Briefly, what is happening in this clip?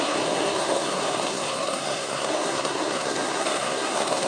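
Eurocopter AS350 Squirrel helicopter hovering low, its rotor and single turbine engine running steadily with a thin high whine over the rotor noise.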